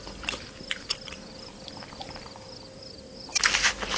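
Scattered soft clicks over a faint steady background hum. About three and a half seconds in, zebras begin chewing and tearing at hay, a dense run of crunching clicks.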